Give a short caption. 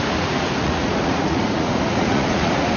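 Ocean surf breaking and washing up a sandy beach: a steady rushing wash that swells and eases slowly.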